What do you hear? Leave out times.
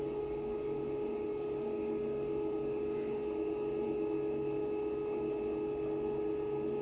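Cruse CS ST RD 185 planetary scanner running during a scan.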